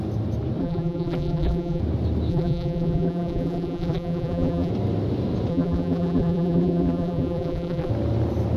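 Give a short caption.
Steady low drone of engine and road noise heard from inside a car in slow, dense highway traffic.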